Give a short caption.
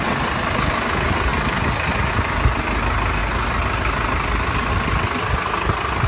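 Steady rumble of road traffic: vehicle engines running and idling at a street crossing.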